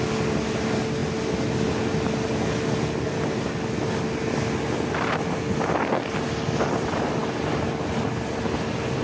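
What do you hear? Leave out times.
Speedboat's outboard motor running steadily at speed, a constant hum, under wind buffeting the microphone and water rushing past the hull.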